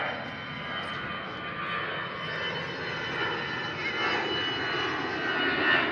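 Airbus A320 airliner's jet engines at takeoff climb power, heard from the ground below: a steady rushing noise with a high steady whine, gradually getting louder.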